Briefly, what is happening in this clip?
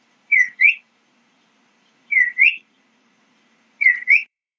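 A songbird calling.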